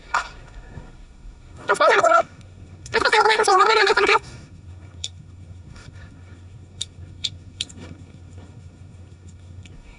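Squeaking as the threaded top of a Benjamin ReCharge compressor's filter cylinder is twisted off by hand. The squeak comes in two wavering bursts, a short one about one and a half seconds in and a longer one about two and a half seconds in. A few light clicks of handling follow.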